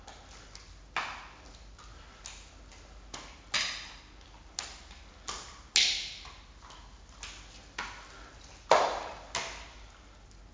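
Wet smacks of raw hearts slapping into hands as they are juggled: a run of irregular sharp slaps, each dying away quickly, the two loudest past the middle and near the end.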